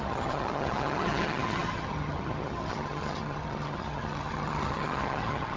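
City bus driving past close by: engine and tyre noise swelling to its loudest about a second in, then fading as it goes by. Another vehicle's road noise follows later.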